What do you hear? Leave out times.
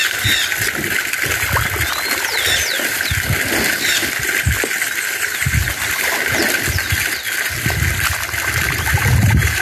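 Fish churning and splashing at the surface of a pond as they take thrown feed, the water 'boiling' with them.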